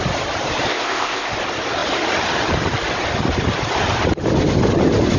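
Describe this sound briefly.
Gusty wind over choppy lake water, with small waves washing onto a sandy shore and wind buffeting the microphone.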